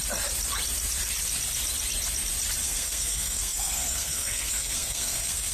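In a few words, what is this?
insects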